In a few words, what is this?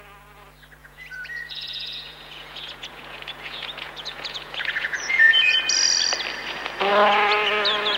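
insect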